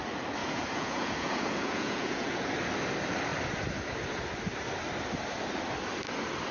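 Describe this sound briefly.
Surf breaking and washing over coastal rocks, with wind buffeting the microphone.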